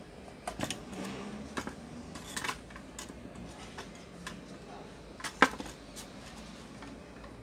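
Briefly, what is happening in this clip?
Irregular plastic clicks and knocks from the housing of a MINISO A18 wireless speaker being handled and opened.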